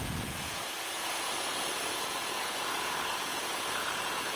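Electric jigsaw starting up and running steadily with a high motor whine as its blade cuts a relief kerf into Douglas fir timber.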